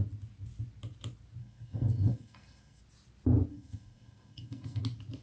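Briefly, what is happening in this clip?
Handling noise from a cordless drill while bits are swapped in its keyless chuck.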